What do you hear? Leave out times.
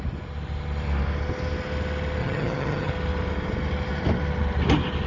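2005 Bobcat T300 tracked skid steer's diesel engine running.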